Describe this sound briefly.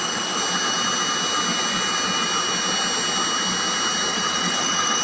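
Vibratory stress relief exciter, an eccentric-weight motor driving a metal workpiece, running steadily just under 4,900 rpm: a constant mechanical rush with thin steady high whine tones. Its speed is being raised slowly towards the workpiece's resonance peak.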